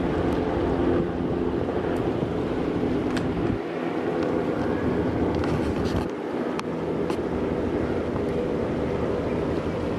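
An engine running steadily with a low hum, and wind blowing across the microphone.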